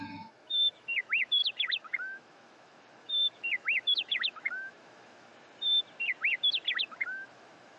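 A bird singing the same short phrase of quick whistled swoops four times, about every two and a half seconds, over a steady hiss.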